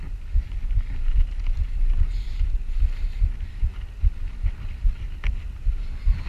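Wind buffeting the microphone of a camera on a road bike at speed on a downhill run, an irregular low rumble over a fainter hiss, with one brief click about five and a half seconds in.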